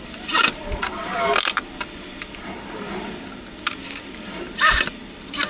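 Corded electric drill driving short screws through metal rails into a steel mounting plate, in a series of brief whirs with a quieter pause in the middle; one near a second in builds up as the screw seats.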